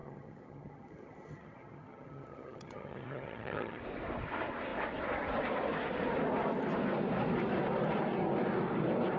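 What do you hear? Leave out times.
BAC Strikemaster jets' Viper turbojets.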